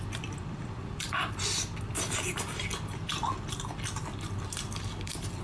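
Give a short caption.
Close-miked eating of marinated shrimp: wet, crackly chewing and biting through thin shrimp shells, with the sticky crackle of shells being pulled apart by hand, over a steady low hum.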